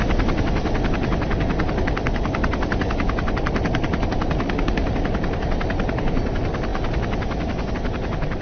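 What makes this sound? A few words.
rumble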